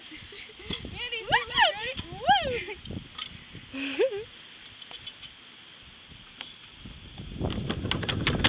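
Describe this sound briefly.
Girls' wordless high-pitched squeals and laughs.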